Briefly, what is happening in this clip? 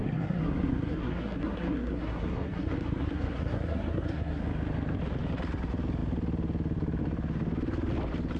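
Kawasaki KX450 dirt bike's four-stroke single-cylinder engine running while the bike is ridden along a trail.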